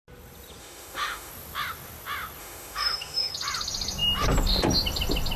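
Outdoor ambience fades in, with a bird repeating a short arched chirp about every half second and higher bird calls behind it. Two loud sharp knocks come close together about four and a half seconds in.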